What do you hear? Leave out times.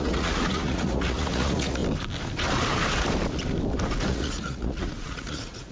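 Wind buffeting the microphone at skiing speed.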